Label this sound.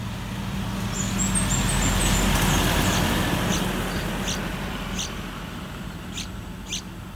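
bird chick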